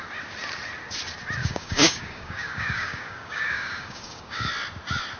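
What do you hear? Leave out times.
A large flock of American crows cawing over one another continuously as they gather to roost.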